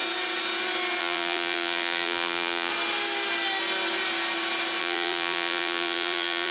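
Table-mounted router running steadily as a pine board is fed past its roundover bit, with a shop vacuum running on the router cabinet's dust port.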